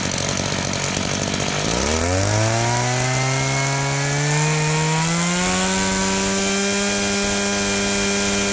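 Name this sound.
brush cutter engine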